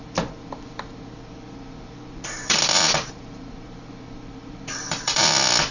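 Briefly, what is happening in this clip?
MIG wire-feed welder laying a few short welds to fill a small divot in a steel yoke.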